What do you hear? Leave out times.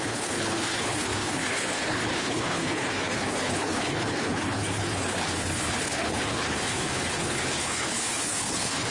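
Several dirt late model race cars' V8 engines running at racing speed as the pack circles the dirt oval, a loud, steady engine noise with no let-up.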